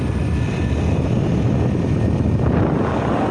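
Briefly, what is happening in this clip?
Motorbike engine running at road speed with wind rushing over the microphone while riding.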